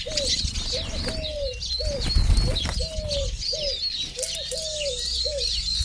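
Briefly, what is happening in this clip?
Eurasian siskins twittering continuously at a feeder, with wingbeats now and then.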